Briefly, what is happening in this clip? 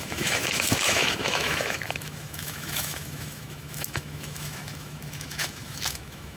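Footsteps and rustling through a pine-forest floor: dry grass, fallen needles and branches brushed in irregular bursts.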